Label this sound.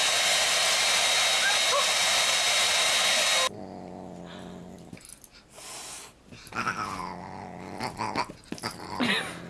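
appliance motor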